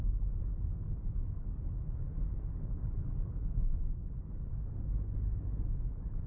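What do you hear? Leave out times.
Cabin sound of a Range Rover Evoque with a 2.0-litre four-cylinder petrol engine and 9-speed automatic.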